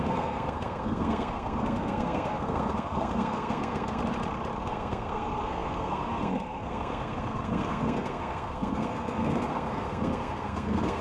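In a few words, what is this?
dirt bike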